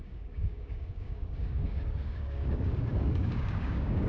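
Chairlift running along its haul cable: a steady low rumble with clattering, growing louder about two and a half seconds in.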